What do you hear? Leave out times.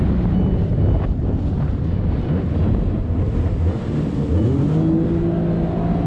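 Jet ski engine running at speed over the rush of wind and water.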